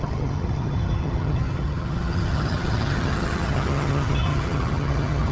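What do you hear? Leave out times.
Road noise from a moving vehicle in traffic: a steady low rumble of engine and tyres.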